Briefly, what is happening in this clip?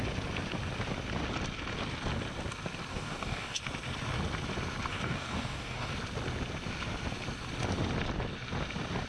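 Wind rushing over an action camera's microphone together with mountain bike tyres rolling fast over a chalk gravel track, a steady noise full of small crunches, crackles and rattles.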